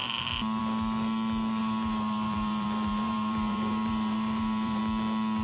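Small electric motor of a color-wheel kit humming steadily as it spins the colour disc at full speed. The hum is one even pitch with many overtones, grows louder about half a second in and drops away just before the end.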